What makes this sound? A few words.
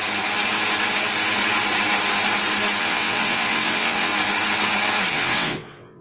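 mixer grinder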